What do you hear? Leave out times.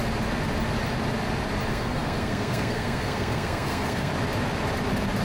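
City bus running, heard from inside the cabin: a steady engine hum under road noise.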